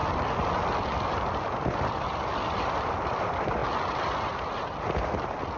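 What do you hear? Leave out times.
Wind rushing over the microphone of a moving Royal Enfield motorcycle, with the engine and road noise running steadily underneath and a few brief gusts.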